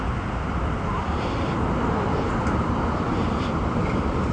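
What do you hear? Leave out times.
Steady rumble of street traffic.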